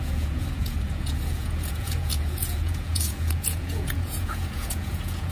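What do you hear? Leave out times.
Scattered small clicks and smacks of someone eating by hand, picking at meat on a plate and chewing, over a steady low hum.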